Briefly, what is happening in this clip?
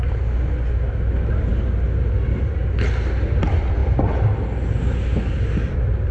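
Ice hockey play from behind the net: a steady low rumble of rink noise with skate scrapes and a few sharp clacks of stick and puck.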